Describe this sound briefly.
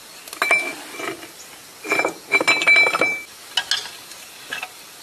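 Metal clanks and clinks of hand tools and parts while an old tractor's transmission is taken apart: a wheel hub being worked off the axle and wrenches knocking on the gearbox housing.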